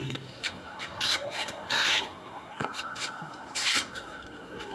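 A run of short rubbing and scraping sounds, with the loudest about one and a half seconds in and again about three and a half seconds in.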